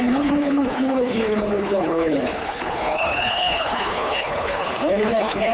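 Men's voices shouting long, drawn-out calls over crowd noise, with a high rising-and-falling call partway through.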